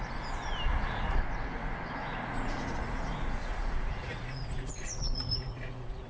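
Small birds chirping, with a thin falling whistle about half a second in and a longer descending call around four and a half seconds in, over a steady low rumble.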